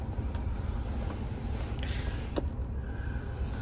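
Steady low rumble inside a car cabin, with a few faint clicks.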